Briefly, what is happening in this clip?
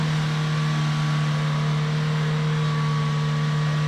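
Off-road SUV's engine revved up and held at a steady high pitch, its rear wheel spinning in deep mud as the vehicle tries to drive out of the bog.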